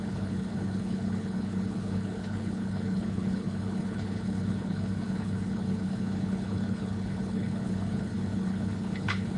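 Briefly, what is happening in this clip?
Steady low machine hum, pulsing slightly.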